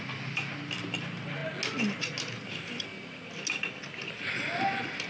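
Scattered small clicks and taps of plastic and metal as fingers work at the wiring inside an opened plastic extension strip, at its burnt wire by the indicator bulb.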